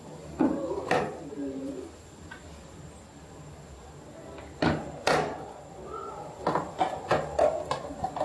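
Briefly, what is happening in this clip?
Plastic food-storage containers, lids and a tofu tray being handled and set down on a countertop: a series of sharp clacks and knocks.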